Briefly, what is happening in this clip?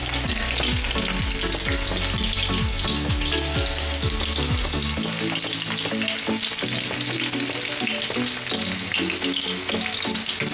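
Coconut-and-panko-coated shrimp sizzling and crackling as they shallow-fry in avocado oil heated to about 350°F in a cast-iron skillet.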